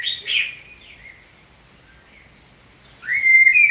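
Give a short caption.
A bird chirping and twittering in two short phrases of quick rising and falling notes.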